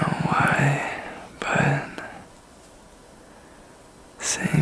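A man whispering softly in three short phrases, with pauses between.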